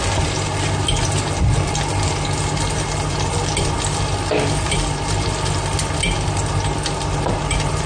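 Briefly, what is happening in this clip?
Egg-soaked bread frying gently in oil in a nonstick pan over a low flame: a faint steady sizzle, broken by a few scattered sharp clicks.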